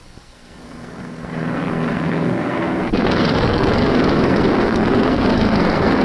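Piston engines of a C-119 propeller cargo plane droning steadily. The sound fades in, then jumps suddenly louder at about three seconds in and holds there.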